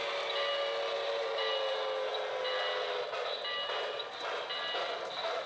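O-gauge NYC J1e Hudson model steam locomotive's sound system blowing a long whistle, which dips slightly in pitch and fades about three seconds in. Under it runs the steady noise of the train rolling on three-rail track.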